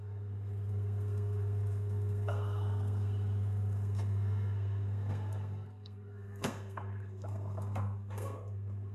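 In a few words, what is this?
potter's wheel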